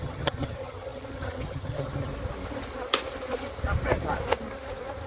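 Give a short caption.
A large mass of Italian honeybees buzzing steadily around an open hive, a continuous hum, with scattered clicks and knocks throughout.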